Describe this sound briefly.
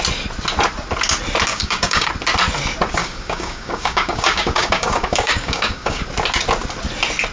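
A metal utensil scraping and tapping inside an aluminium foil tray, scraping out melted chocolate, in quick irregular clicks and scrapes.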